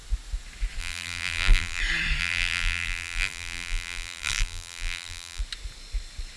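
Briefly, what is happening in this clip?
Low, irregular thumps and rumble against a body-worn action camera's microphone, the handling and buffeting noise of a chest-mounted camera.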